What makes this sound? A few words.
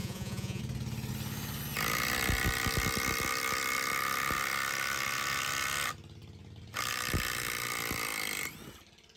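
impact driver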